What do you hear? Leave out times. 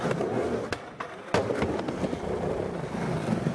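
Skateboard wheels rolling over plywood ramps, with several sharp clacks of the board popping, hitting the ramp edge and landing.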